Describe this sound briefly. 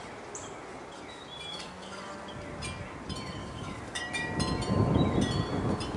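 Wind chimes tinkling, many short ringing notes at different pitches.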